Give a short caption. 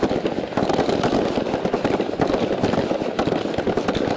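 Many pistols firing at once along a firing line, shots overlapping in a rapid, irregular crackle.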